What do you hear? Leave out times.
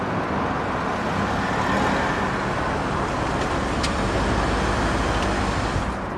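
A car driving.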